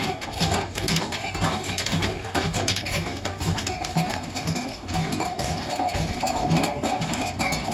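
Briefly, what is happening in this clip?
Old 35 HP Hornsby diesel engine running steadily under its flat belt drive.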